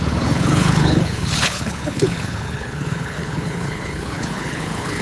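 Small motorcycle engine running with a steady low putter, loudest about half a second in.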